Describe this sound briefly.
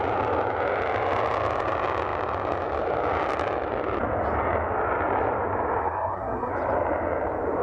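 Twin-engine F/A-18 Hornet fighter taking off on afterburner.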